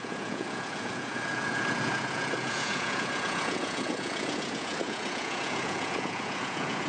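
Classic cars driving slowly past one after another, their engines running at low speed over a steady haze of road noise. Near the end a deeper engine hum grows louder as an old pickup truck comes by.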